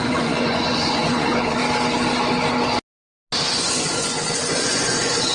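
Steady mechanical running noise with a constant hum of the 13-die rod breakdown (RBD) aluminium wire drawing machine in operation. The sound cuts out completely for about half a second a little past two and a half seconds in. It then resumes as machine noise, with a high whine that slowly falls in pitch near the end.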